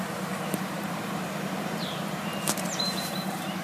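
Steady low drone of distant diesel locomotives (GP38-2s and a B32-8) approaching, with a few faint bird chirps about halfway through and near the end.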